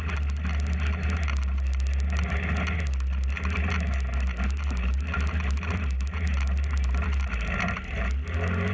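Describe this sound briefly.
GY6 150cc single-cylinder four-stroke engine of a TrailMaster 150 XRX go-kart running under throttle over rough dirt, heard from onboard, its pitch rising and falling with the throttle, with a few knocks from the ground.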